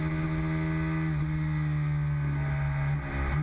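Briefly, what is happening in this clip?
A race motorcycle's engine at high revs, heard from a camera on the bike's own tail, over the rush of wind. Its pitch holds high on the straights and drops briefly and sharply at each gear change.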